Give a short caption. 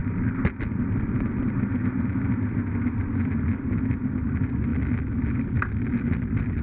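Steady rush of wind on a bicycle-mounted camera, with the rumble of road-bike tyres on pavement.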